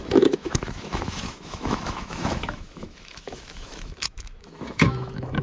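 Dirt bike being moved by hand through brush: dry twigs and branches crackling and snapping against it, with irregular knocks and rustling. Near the end a motor starts running with a rising whine.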